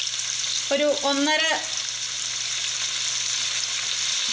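Diced onions and capsicum, already softened, sizzling steadily in hot oil in a frying pan, with a wooden spatula stirring them.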